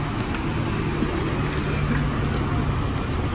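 Steady low vehicle rumble with a hum, and a short knock near the end.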